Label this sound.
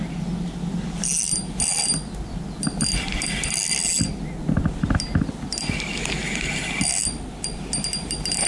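fishing reel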